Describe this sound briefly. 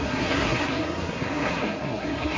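Double-stack intermodal freight cars rolling past at close range: a steady rumble of steel wheels clicking over rail joints, with short high squeals from the wheels.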